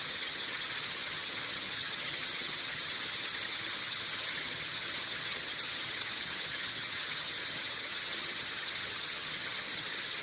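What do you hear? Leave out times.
Heavy rain pouring down steadily in a dense, even hiss, with scattered sharp taps of single drops striking close by.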